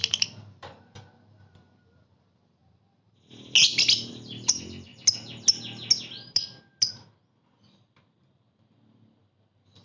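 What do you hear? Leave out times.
Lovebird giving a long ngekek.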